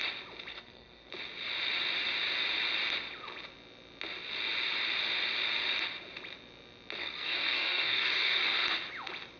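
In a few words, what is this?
radio static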